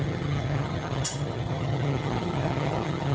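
Passenger lift car in motion: a steady low rumble, with a brief high hiss about a second in.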